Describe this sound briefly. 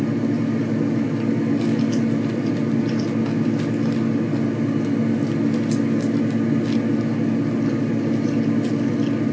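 A steady hum with several held tones at an even level, from a running machine or appliance, with a few faint clicks of chewing.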